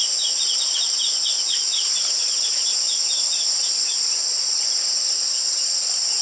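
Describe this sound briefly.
Insects droning steadily in two high-pitched bands.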